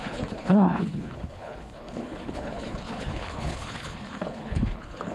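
Mountain bike rolling down a dirt trail: a steady rumble of wind on the microphone and tyre and frame rattle, with one short voiced cry from the rider about half a second in.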